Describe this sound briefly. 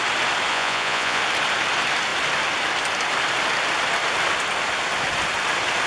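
Heavy rain falling steadily on clay tile roofs, an even hiss that never lets up.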